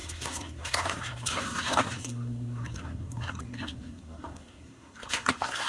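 Dogs wading and splashing through a shallow creek, the water sloshing and trickling around their legs in irregular bursts that ease off in the middle and pick up again near the end.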